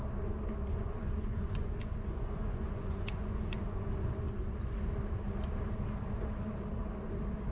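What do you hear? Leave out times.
Riding noise from a bicycle rolling along a concrete path: a steady low rumble of wind and tyres with a constant hum underneath and scattered sharp clicks.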